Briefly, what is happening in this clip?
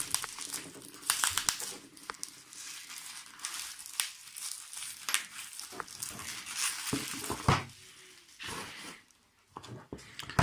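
Bubble wrap crinkling and rustling in irregular crackles as it is pulled by hand off a small cardboard box.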